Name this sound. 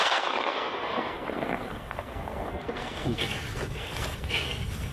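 gunshot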